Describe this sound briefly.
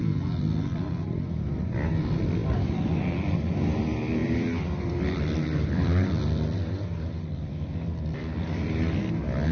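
Motocross motorcycle engines revving up and down as the bikes race over the track's jumps, several engines overlapping with rising and falling pitch.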